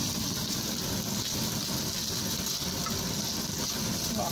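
Whole shrimp frying in butter in a frying pan: a steady sizzle with a few sharper pops and crackles.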